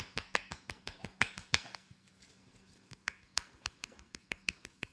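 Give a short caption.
Head-massage tapping: palms pressed together with loosely joined fingers strike the scalp in a fast, even run of sharp clicks.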